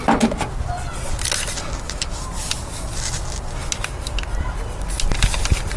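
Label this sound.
cordless drill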